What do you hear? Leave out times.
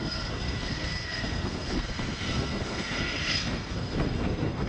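The two Rolls-Royce Tay 611-8C turbofans of a Gulfstream G450 business jet running at low taxi power: a steady rushing noise with several high whining tones.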